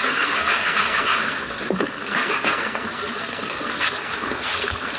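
Shallow creek running steadily over rocks, with some splashing as gravel is washed through a classifier screen into a water-filled bucket.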